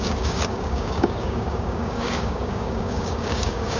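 Honeybees buzzing faintly around an open hive.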